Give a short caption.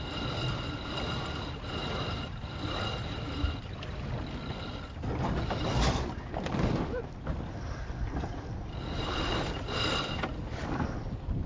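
Wind buffeting the microphone and water rushing past a racing sailboat's hull.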